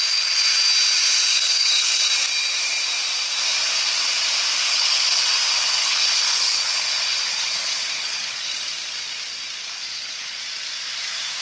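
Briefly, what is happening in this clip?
Cessna Citation II's twin Pratt & Whitney JT15D turbofans running at taxi power.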